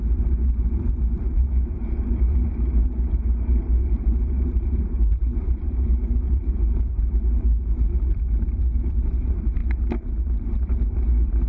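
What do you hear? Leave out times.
Wind buffeting the microphone of a camera riding along on a road bike, with a steady low rumble of tyres on tarmac.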